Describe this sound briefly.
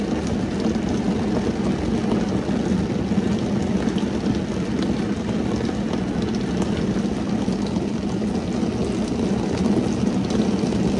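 Steady rain falling on a car's windscreen and body, heard from inside the car: a dense, even low drumming with a few sharper single drop taps.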